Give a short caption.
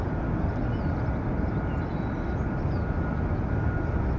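Distant jet engines of a McDonnell Douglas trijet cargo plane.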